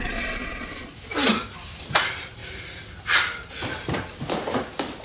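A man breathing hard in a string of short gasps and exhales.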